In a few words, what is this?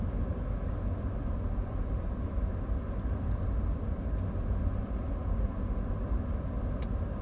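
rumble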